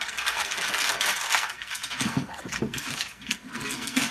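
Rustling and crinkling of gift wrap and packaging being handled, with many small crackles and clicks.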